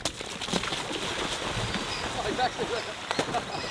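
Bare feet splashing through shallow floodwater at a run, then a skimboard skimming across the surface with a continuous wash of spray.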